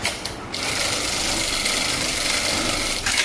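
HighTex MLK500-2516N automatic pattern sewing machine running at speed for about two and a half seconds, stitching through layered polyester webbing, with a few sharp clicks just before and just after the run.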